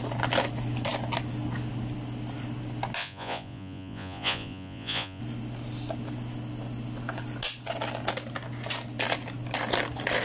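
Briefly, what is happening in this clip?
Small hard plastic toy parts clicking and tapping as legs and wheels are snapped into a pink plastic toy hospital bed, with scattered sharp clicks over a faint steady low hum.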